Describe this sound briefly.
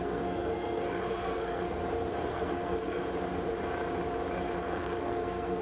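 Stationary disc sander running with a steady motor hum, an end-grain maple block held lightly against the spinning abrasive disc to flatten a hand plane's blade bed.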